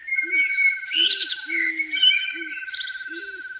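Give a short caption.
A nature ambience of insects chirping in a steady, evenly spaced rhythm over a fast high pulsing, with bird chirps and a repeated lower croaking call.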